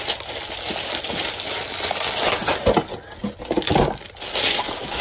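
Clear plastic packaging crinkling and rustling as a wrapped item is handled and unwrapped, with a couple of dull bumps from handling about two and a half and four seconds in.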